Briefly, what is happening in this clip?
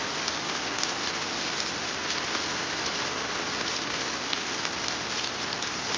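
Steady heavy rain falling, a dense even hiss scattered with many sharp drop ticks.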